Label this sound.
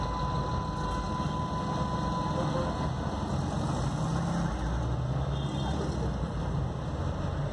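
car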